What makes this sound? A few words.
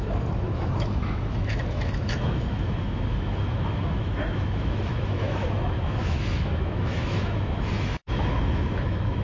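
workshop noise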